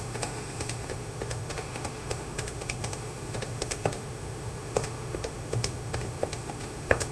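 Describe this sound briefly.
Buttons of a Texas Instruments TI-30X IIS scientific calculator pressed one after another, a run of soft, irregular clicks as a long string of figures is keyed in to be added up.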